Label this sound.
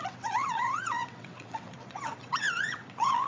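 dog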